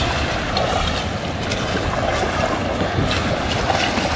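Steady wash of shallow sea water with wind on the microphone, broken by a few faint ticks or knocks.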